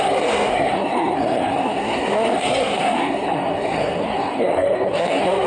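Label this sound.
ice skates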